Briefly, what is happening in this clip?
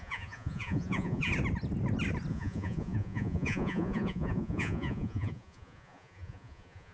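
Eurasian coot chicks calling: runs of short, high, repeated peeps in several bouts while being fed by the adults. A heavy low rumble runs underneath through most of the calling.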